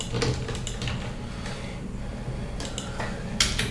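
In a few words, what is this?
keyboard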